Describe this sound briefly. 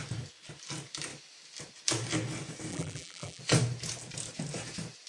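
A utility knife slicing the packing tape on a cardboard shipping box, with tape tearing and the cardboard flaps scraping and knocking as the box is opened: irregular scrapes and knocks.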